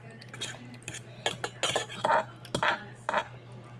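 A spoon scraping and clinking against the inside of a pot while scooping out the last bits of food: about six sharp strokes, the loudest in the middle.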